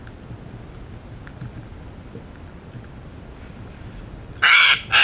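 Sulphur-crested cockatoo giving two loud, harsh screeches in quick succession near the end.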